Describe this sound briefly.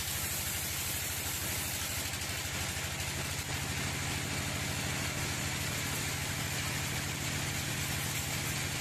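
Band sawmill running steadily as its blade rips lengthwise through a log: a continuous low drone with a fast, even pulsing.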